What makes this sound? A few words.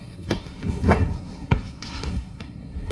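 spanner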